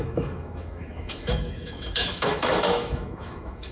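Two clicks as a control knob on a KitchenAid KFEG500ESS electric range is turned, then the oven door being opened. The door makes a run of sharp knocks about two seconds in, the loudest part.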